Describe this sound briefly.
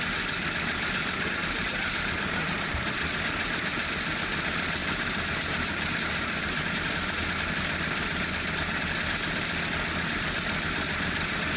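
Racing go-kart engines idling steadily on the grid, a constant loud running sound with no revving.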